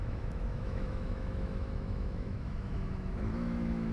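KTM 390 Duke's single-cylinder engine running at road speed while the bike is ridden. Its note sags slightly, then climbs about three and a half seconds in as the revs rise.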